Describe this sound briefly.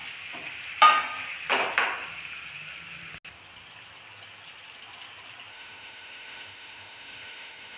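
Water poured into a hot pan of egg ghee roast masala.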